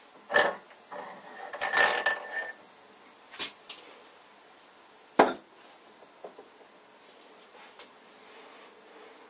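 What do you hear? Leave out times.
Metal clinks and scrapes as a lathe spindle is worked out through its cast-iron stepped pulley and tapered bronze bearing.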